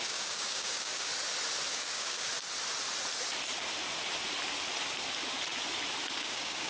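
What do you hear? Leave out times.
Steady rushing hiss of rain and running water, with a few brief knocks scattered through it.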